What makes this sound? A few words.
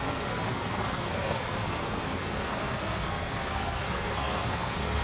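background noise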